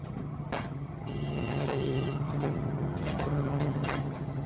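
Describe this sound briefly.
Small steel moulds clinking and knocking against a large aluminium tray as soan papdi floss is pressed into them by hand, a dozen or so scattered sharp knocks over a steady low hum.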